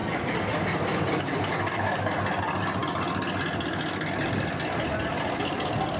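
Hot rod coupe's engine running steadily at low revs as the car rolls slowly by.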